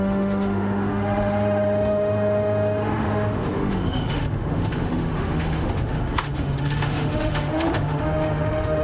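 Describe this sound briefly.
Rally car engine at full throttle, heard from inside the cabin.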